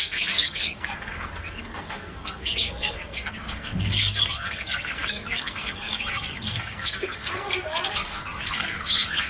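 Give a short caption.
A flock of budgerigars chattering, with many overlapping quick chirps and warbles.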